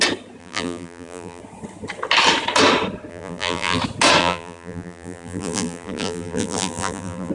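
Plastic clicks, knocks and rattles as bill-dispenser banknote cassettes are handled and their guide parts are pushed and adjusted, with the loudest knocks about two and a half and four seconds in.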